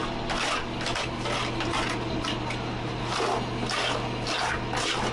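A scrub brush scratching against the inside of a grimy bathtub in repeated strokes, roughly two a second, over a steady low hum.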